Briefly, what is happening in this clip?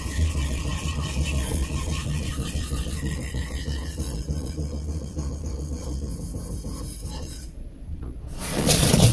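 Takamura Chromax knife blade scraping back and forth on a wet whetstone in quick, steady strokes.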